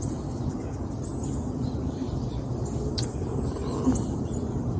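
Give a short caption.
Outdoor background noise.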